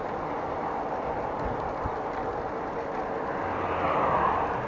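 Steady road traffic noise, swelling as a vehicle passes about four seconds in.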